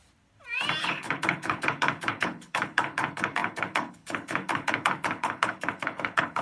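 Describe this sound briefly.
A cat meowing insistently over a cleaver chopping rapidly on a wooden cutting board to mince garlic.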